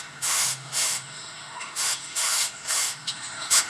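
Flour sifter's crank-driven agitator scraping across its screen, turned by a cordless right-angle drill: rhythmic rasping strokes about twice a second that come quicker near the end as the drill speeds up.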